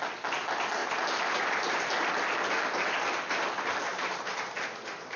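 A roomful of people applauding: dense clapping that starts abruptly and thins out near the end.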